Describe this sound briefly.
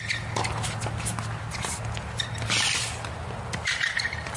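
Tennis rally on a hard court: a string of sharp pops from racket strikes and ball bounces, with a few short sneaker squeaks on the court surface.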